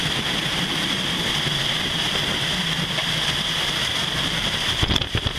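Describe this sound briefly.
Storm wind and driving rain and spray roaring around a small dive boat's open wheelhouse, with the boat's engine humming steadily underneath.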